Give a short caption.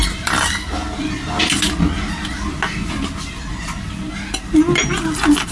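Steel spoon clinking and scraping against a stainless steel bowl while mixing thick gram-flour batter.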